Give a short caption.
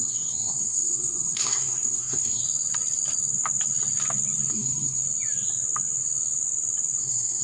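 Steady high-pitched drone of forest insects, with faint short chirps here and there.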